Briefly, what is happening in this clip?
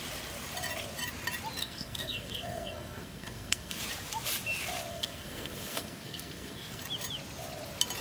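A large knife blade digging and scraping into dry, crumbly soil, with a few sharp knocks.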